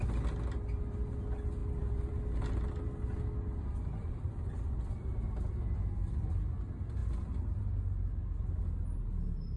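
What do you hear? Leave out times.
Stagecoach double-decker bus driving, heard from the top deck.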